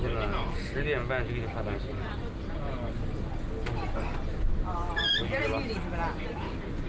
Huangpu District, Shanghai - Line2 (Shanghai Metro)
Line2 (Shanghai Metro), from East Nanjing Road station to Dongchang Road station, Binaural recording, Zoom H6+ Soundman OKM II